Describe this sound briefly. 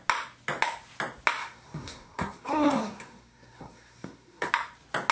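Table tennis rally.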